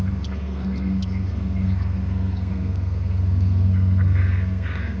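A steady low motor hum, with faint bird calls over it and a short run of calls near the end.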